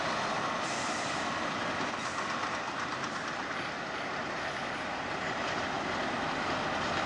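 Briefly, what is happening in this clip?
Semi-trucks running past on the road.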